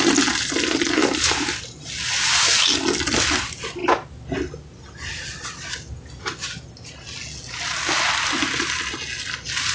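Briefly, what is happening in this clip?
Wet sponges full of foamy pine-cleaner lather being squeezed and wrung in a basin of soapy water.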